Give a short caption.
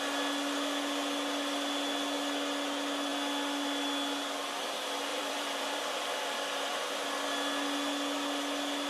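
Router spinning in a router table while it cuts a slot along the top edge of a wooden fence board: a steady high hum over a rushing hiss.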